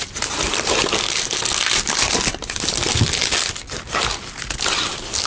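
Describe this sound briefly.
Foil wrappers of 2018 Panini Classics football card packs being torn open and crinkled by hand, with cards pulled out and handled. The crackling comes in irregular spurts.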